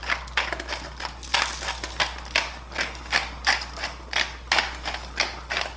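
Hand-twisted stainless steel salt grinder crunching coarse pink Himalayan salt, a steady run of gritty ratcheting grinds at about three a second.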